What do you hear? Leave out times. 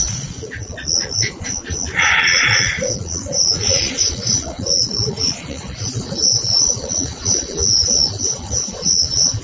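Crickets chirping in a steady pulsing trill.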